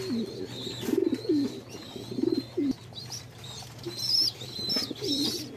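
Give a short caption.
Many domestic fancy pigeons cooing, low overlapping coos repeating throughout over a steady low hum.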